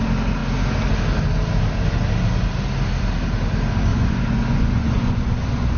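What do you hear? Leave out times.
Engine and tyre noise of a moving road vehicle climbing a winding highway, its engine note slowly rising and falling with speed.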